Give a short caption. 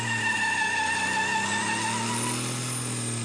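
Diesel dump truck engine revving up and down hard while its rear tires spin in a burnout.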